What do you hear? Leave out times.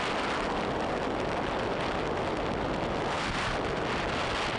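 Heavy wind noise on a motorcycle-mounted camera's microphone at riding speed, with the motorcycle's engine running steadily underneath.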